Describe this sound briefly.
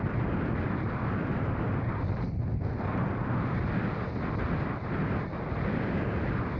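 Loud, steady rush of wind over the microphone of a camera worn by a snowboarder riding fast downhill, mixed with the hiss of the board sliding over snow.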